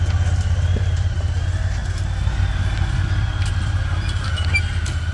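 Engine of a Honda side-by-side utility vehicle running steadily as it creeps along a dirt trail: a low, evenly pulsing engine note.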